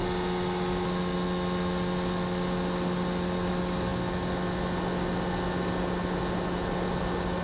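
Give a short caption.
Mercury 30 hp two-stroke outboard motor running at a steady pitch, driving the boat along at speed.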